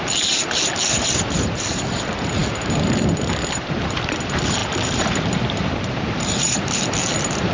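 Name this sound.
fishing reel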